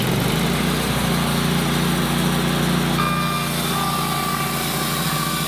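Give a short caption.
A few sharp knocks of a mallet driving stacked boards into line on a sawmill bed.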